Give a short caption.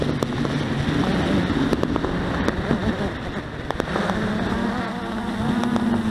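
Blade 350QX quadcopter's four brushless motors and propellers droning through the onboard camera, with rushing air on the microphone; the pitch dips and rises several times as the throttle changes. Occasional faint cracks of fireworks come through.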